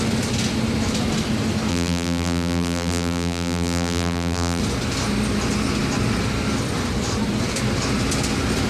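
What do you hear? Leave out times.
Mercedes-Benz OM-924 LA 218 hp four-cylinder inline diesel of an OF-1722M city bus running on the move, with rattling and clicking.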